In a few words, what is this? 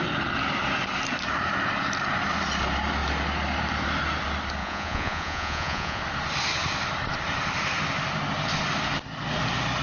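truck engine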